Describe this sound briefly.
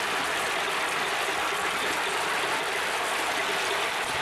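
Hundreds of glass marbles pouring out of a tipping container and rolling down wooden marble-run tracks: a dense, steady clatter.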